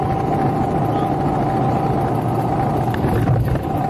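Motorcycle engine running steadily while it climbs a rough off-road track, with a brief louder bump about three and a half seconds in.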